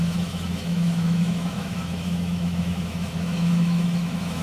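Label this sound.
combine harvester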